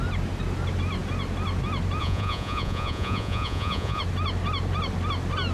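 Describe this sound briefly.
A boat's engine runs with a steady low drone under the rush of water along the hull and wake.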